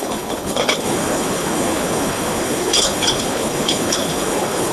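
A camp cooking pot's metal lid and hanging chain clinking as they are handled: a few light metal clinks, one at the start, one just before a second in, and a cluster of them around three to four seconds in.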